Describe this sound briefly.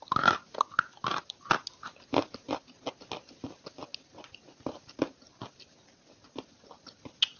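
Close-miked biting and chewing of lumps of eating chalk.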